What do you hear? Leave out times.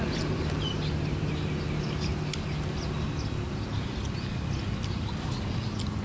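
Outdoor ambience.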